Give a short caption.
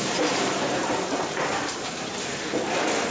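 Tomato sauce sizzling in a hot steel wok, a steady hiss.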